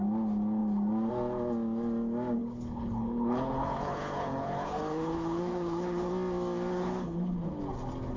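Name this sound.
car engine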